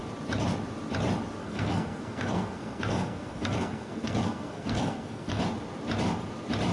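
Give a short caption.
Mineral jigging machine running.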